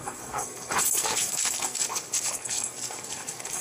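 Large dog panting as it runs up through the snow: a quick, irregular series of short rough breaths, loudest from about half a second in, then trailing off.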